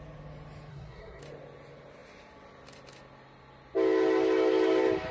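Union Pacific EMD SD70AH-T4 locomotive approaching with a low, distant rumble. About four seconds in it sounds its raised-letter Nathan K5LA five-chime horn in one loud blast of a little over a second, part of its signal for the grade crossing.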